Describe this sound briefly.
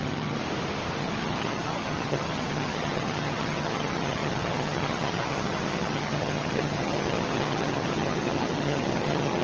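Waterfall cascading down rocks: a steady, even rush of falling water.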